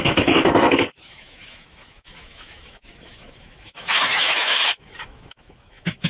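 Rapid back-and-forth rubbing strokes of a pad on a wooden box, then a loud burst of about a second of a rotary hammer drill boring into a tiled wall, then a few quick hammer knocks.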